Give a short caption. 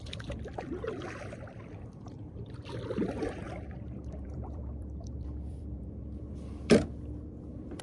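Kayak paddle strokes: water swishing and dripping off the blade in three washes, over a steady low rumble.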